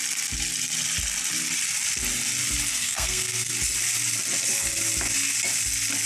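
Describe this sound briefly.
Onion and spice masala with chopped tomatoes sizzling in hot oil in a metal kadai, while a metal spatula stirs and scrapes against the pan.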